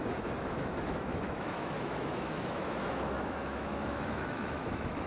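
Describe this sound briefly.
Steady wind noise over the microphone, with a motorcycle's engine running underneath, while riding along at road speed.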